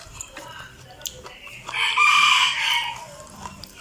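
A rooster crowing once, about two seconds in, lasting a little over a second.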